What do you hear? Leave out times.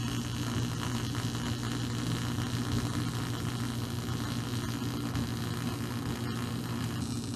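AC TIG welding arc on aluminum buzzing steadily with a hiss.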